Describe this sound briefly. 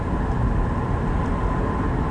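Steady low rumble of a car driving along, heard from inside the cabin: tyre and engine noise with no change in speed or pitch.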